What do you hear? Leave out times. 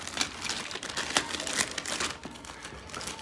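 Clear plastic packaging bag crinkling as hands open it to take out the phone holder.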